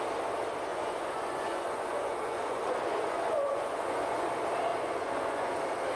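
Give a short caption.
Steam locomotive venting steam as a steady hissing rush.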